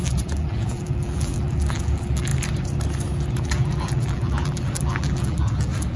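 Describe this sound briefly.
Footsteps on asphalt: irregular light clicks from a Cavalier King Charles Spaniel's paws and claws and the walker's steps, over a steady low rumble.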